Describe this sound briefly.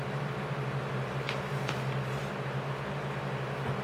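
A steady low hum with an even hiss, the constant background noise of a room such as a running fan.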